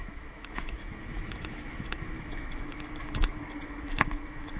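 Footsteps on metal stair treads with light metallic clinks: scattered irregular taps and clicks, with one sharper click about four seconds in.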